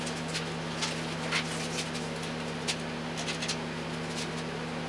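Steady low room hum, with a few light clicks of small hardware as nuts are fitted by hand onto screws through a plywood gantry. Near the end the background hum grows louder.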